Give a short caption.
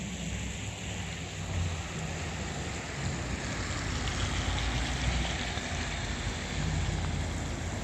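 Gusty wind rumbling on a phone's microphone over a steady rushing hiss, just after a powerful wind storm.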